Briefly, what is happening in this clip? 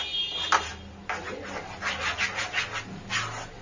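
Wooden spoon scraping and stirring a thick paneer and milk-powder mixture around a non-stick kadai in repeated strokes, while the mixture is roasted until it thickens.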